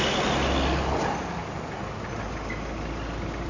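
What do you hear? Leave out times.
Road traffic passing close: a heavy truck's diesel engine and a motorcycle running by, with a steady engine hum throughout.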